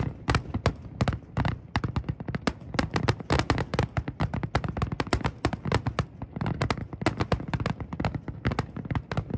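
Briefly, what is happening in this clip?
Fireworks display in full barrage.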